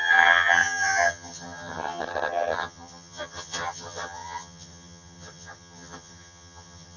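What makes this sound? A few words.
chicken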